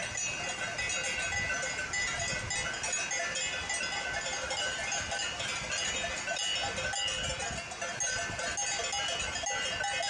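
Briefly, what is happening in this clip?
Many cowbells on a walking herd of cows ringing and clanking without a break, several bells at different pitches overlapping.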